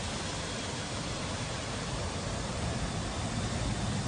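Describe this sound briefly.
Steady rush of wind and jet engine noise inside a C-17 cargo hold with the paratroop door open.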